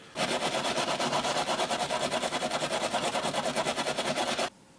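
Brass wire brush scrubbing a corroded die-cast metal toy car base in fast back-and-forth strokes, about nine a second, scouring off acid-damage corrosion loosened by lime remover. The scrubbing starts just after the beginning and stops abruptly about a second before the end.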